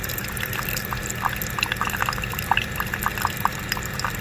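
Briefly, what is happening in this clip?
Keurig K-Mini single-serve brewer dispensing coffee in a thin stream into a mug: a steady trickle and splashing of liquid filling the cup.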